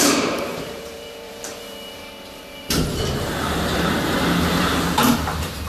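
Elevator setting off: a sharp click about a third of half a second in, then quiet for a few seconds. About halfway through, the drive cuts in with a sudden steady low hum as the car begins to travel, and there is another knock near the end.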